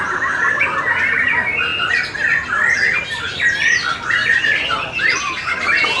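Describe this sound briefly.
White-rumped shama (murai batu) singing: a loud, dense, unbroken stream of varied whistles, chattering and harsh rasping notes.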